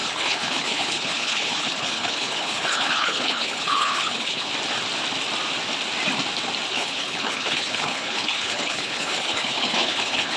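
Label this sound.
rain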